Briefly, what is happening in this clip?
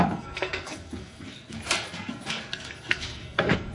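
Plastic protein shaker cup being handled: irregular clicks, taps and knocks as matcha powder goes in and the lid is fitted.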